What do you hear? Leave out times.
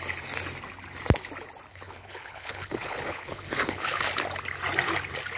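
Muddy water sloshing and splashing as a round fishing sieve is pushed and scooped through a shallow ditch.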